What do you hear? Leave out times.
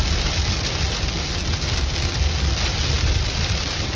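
Heavy rain falling on a car's roof and windshield, over a steady low rumble of road and tyre noise, heard from inside the moving car's cabin.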